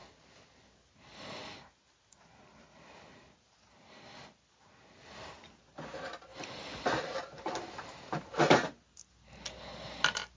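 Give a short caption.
Cloth rustling as it is handled, with the sewing machine stopped: a series of short rustles.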